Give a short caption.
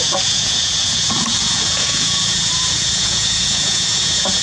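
A steady, high insect drone in the background, with scattered light knocks and rustles as a baby monkey handles an empty aluminium soda can among dry leaves.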